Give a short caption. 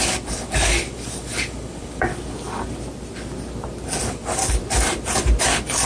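Two wooden spatulas tossing cooked, butter-coated penne in a skillet, scraping and knocking against the pan in scattered strokes.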